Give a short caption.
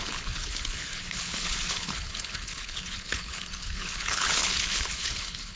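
Dry grass and leaf litter rustling and crackling as gloved hands dig a mushroom out at its base with a small knife, with scattered small clicks.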